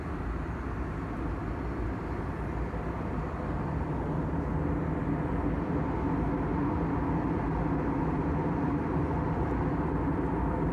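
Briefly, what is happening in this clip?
Steady cabin noise of an airliner in cruise.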